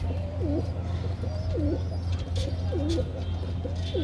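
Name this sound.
pigeon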